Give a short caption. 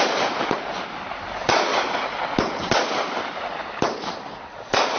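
A 200-gram consumer repeater cake of aerial fireworks ('Sexy Girl') firing shot after shot.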